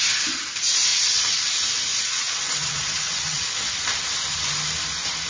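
Rack of lamb searing in a hot pan: a steady sizzle and hiss of fat and juices. The sizzle grows louder about half a second in.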